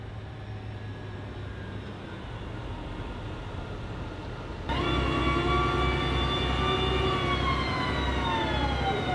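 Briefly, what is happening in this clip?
Chunmoo rocket launcher trucks' engines running as they drive, a fairly quiet steady hum.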